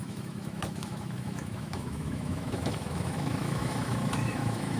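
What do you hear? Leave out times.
Vehicle engine and road noise while driving on a rough unpaved road: a steady low rumble that slowly grows louder, with a few sharp clicks.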